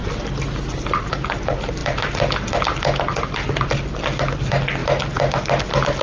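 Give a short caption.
Silicone spatula stirring thick batter in a plastic mixing bowl.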